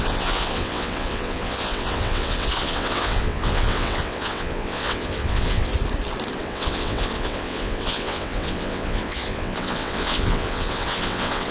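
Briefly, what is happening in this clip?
Plastic courier mailer bags and wrapping being handled, torn open and crumpled by hand.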